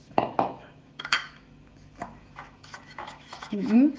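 A spoon clinking and scraping against a ceramic mug as dry powder is stirred, with a few sharp knocks in the first second and a half and lighter ticks after. A brief murmur of a voice comes near the end.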